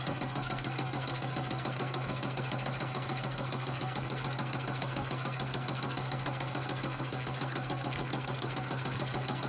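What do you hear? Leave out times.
CNC spring coiling machine forming 0.6 mm wire compression springs at about 420 a minute.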